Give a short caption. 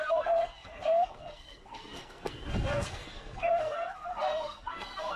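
A pack of beagles giving tongue while trailing a rabbit: many short, high yelping bays, repeated and overlapping.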